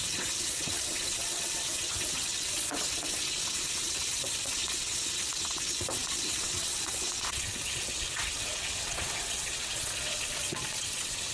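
Fish frying in hot oil: a steady high sizzle with scattered small pops and crackles.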